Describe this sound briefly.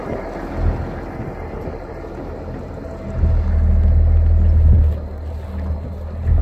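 Wind buffeting the microphone in three low rumbling gusts.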